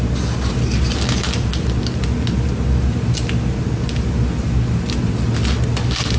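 Small plastic parts of a Gakkenflex kit camera's shutter clicking and tapping as they are handled and fitted into the plastic shutter housing, a scatter of light ticks with one sharper click near the end, over a steady low hum. The sound cuts out for a moment just before the end.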